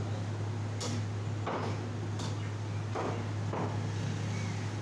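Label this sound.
butcher's knife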